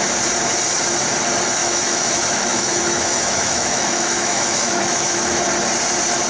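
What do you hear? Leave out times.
Small bench metal lathe running steadily with a constant whine, its tool facing off a cast iron backing plate spinning on the spindle.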